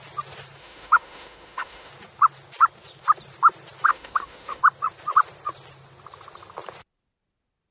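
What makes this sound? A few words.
lion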